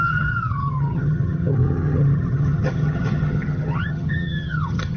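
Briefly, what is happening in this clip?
Kitten meowing.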